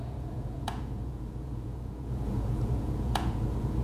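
Two faint, sharp computer mouse clicks, about two and a half seconds apart, over a low steady hum.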